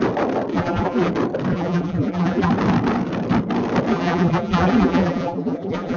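Many distant fireworks going off across a city at once, merging into a continuous rumble of overlapping bangs and crackles.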